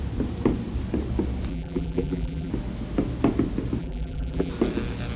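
Handwriting on a board in a small room: irregular light taps and short strokes of the writing tool.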